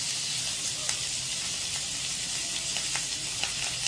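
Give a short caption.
Yogurt-marinated chicken and green pepper skewers shallow-frying in a little oil in a nonstick pan: a steady sizzle with a few small pops.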